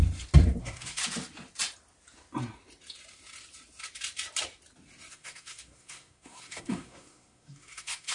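Eating at a table: a spoon clicks and scrapes irregularly against lacquered bowls, with chewing. A couple of duller thumps come near the start.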